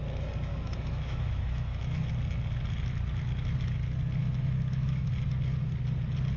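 Off-road vehicle's engine running steadily while driving over sand, a low even drone that holds its pitch, under a haze of rushing wind and tyre noise.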